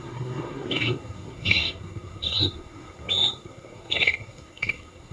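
Budgerigars chirping faintly: short single chirps, about one a second.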